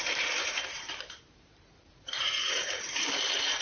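Small hard plastic toy slide being turned and dragged on a tabletop: two scraping stretches, the first about a second and a half long, the second starting a little after two seconds in.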